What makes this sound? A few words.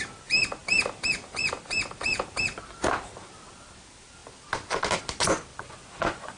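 bird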